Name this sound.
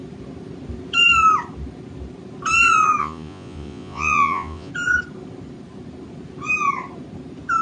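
kitten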